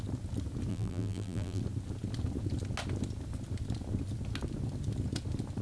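Birch logs burning in a fireplace: a steady low rumble of flames under scattered crackles and sharp pops, the loudest pop about halfway through.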